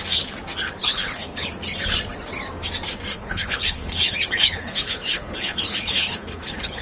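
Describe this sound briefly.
A flock of budgerigars chattering and chirping without pause, many short calls overlapping.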